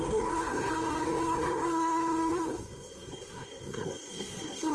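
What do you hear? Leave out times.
Steam locomotive No. 89, an ex-Canadian National 2-6-0, blowing its three-chime whistle in three blasts.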